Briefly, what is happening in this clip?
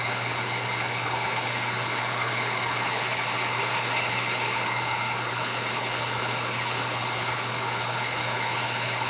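Electric heat gun running steadily, a fan whir with a constant low hum, blowing hot air over wet epoxy resin.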